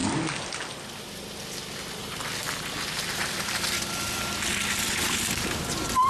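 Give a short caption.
Steady rain falling on vegetation. A low steady hum.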